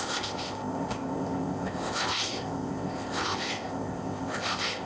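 Kitchen knife slicing through a tomato onto a wooden cutting board: faint scraping strokes, roughly one a second.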